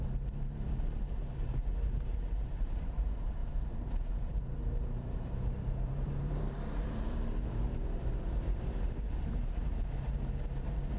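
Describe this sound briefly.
2015 Mustang GT's 5.0 V8 under hard track driving, heard from inside the cabin: the revs climb and fall again and again through acceleration, shifts and lifts for corners, over steady road and wind noise.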